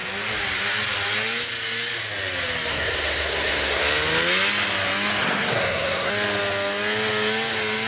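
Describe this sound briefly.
Snowmobile engine running out of sight, its pitch rising and falling as it revs.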